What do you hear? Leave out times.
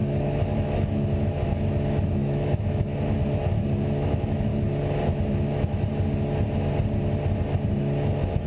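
Porsche 911 GT3 R race car's flat-six engine, heard onboard, running steadily at one engine speed with no revving or gear changes.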